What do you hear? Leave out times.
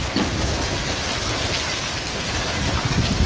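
Heavy rain mixed with small hail falling on open ground, a steady hiss with scattered sharp ticks of hailstones striking.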